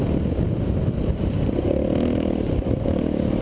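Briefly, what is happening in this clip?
Dirt bike engine running hard along a sandy trail, its pitch rising and falling as the throttle opens and closes, over a steady low rush of wind on the microphone.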